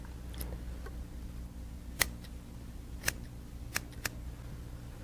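Small fly-tying scissors snipping the macrame-yarn body of a streamer fly, trimming it to a minnow shape. About seven separate short snips a second or so apart, the loudest about two seconds in.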